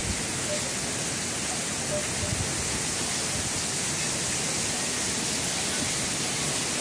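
Heavy thunderstorm rain falling in a steady, even hiss.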